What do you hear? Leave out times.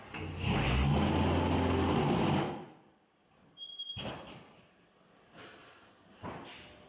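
Concrete block-making machine at work: metal clanks and thuds.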